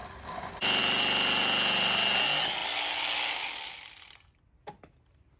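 Corded jigsaw switched on about a second in, running and sawing through weathered wood for about two and a half seconds, then winding down as it is switched off. A single sharp click follows near the end.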